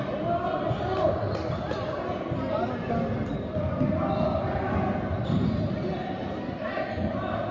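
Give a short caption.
A basketball bouncing on a gym's hardwood floor as it is dribbled, under steady chatter from the spectators, with the reverberation of a large gymnasium.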